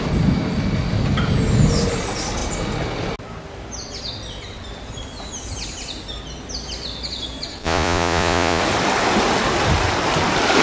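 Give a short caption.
Outdoor ambience in separate cuts.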